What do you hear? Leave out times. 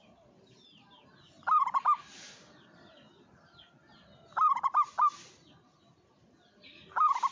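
Zebra dove (Javanese perkutut) cooing: a quick run of about ten staccato notes.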